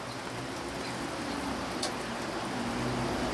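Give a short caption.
A motor vehicle passing on the street.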